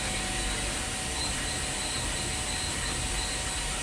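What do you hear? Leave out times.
Steady mechanical din with a faint constant whine from a Makino vertical 5-axis machining center, its trunnion table tilting and spinning the workpiece fast on the C-axis, which turns at up to 120 RPM.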